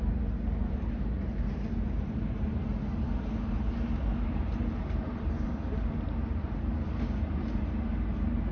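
Outdoor city ambience by a river: a steady low hum holding one pitch over a constant rumble of distant traffic and machinery.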